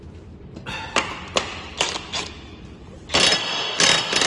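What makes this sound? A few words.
impact wrench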